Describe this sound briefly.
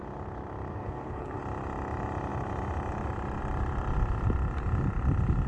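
Steady engine hum made of several held tones over a low rumble.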